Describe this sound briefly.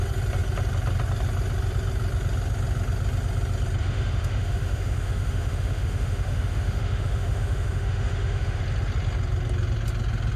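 A John Deere utility tractor's diesel engine running steadily while its front loader handles round hay bales.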